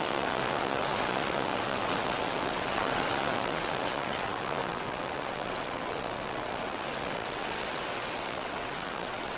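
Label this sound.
ocean surf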